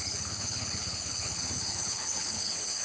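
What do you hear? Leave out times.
Steady, high-pitched chorus of insects, several overlapping trilling tones with a fine pulse.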